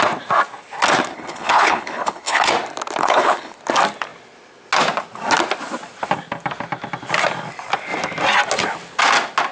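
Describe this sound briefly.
Hard plastic action figures knocked together and against a plastic playset by hand.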